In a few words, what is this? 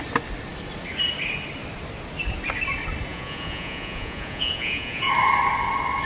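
insect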